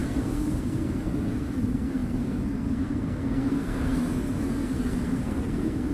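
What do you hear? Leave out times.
Steady rushing wind with a low moaning howl that wavers slightly in pitch.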